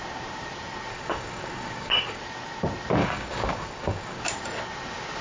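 Small steel tools clinking and tapping against the metal mill table and vise as they are picked up and handled: about seven short clicks, one about one and a half seconds in that rings briefly with a high ping.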